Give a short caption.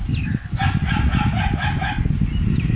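Farm-animal calls, repeated short pitched calls in quick runs.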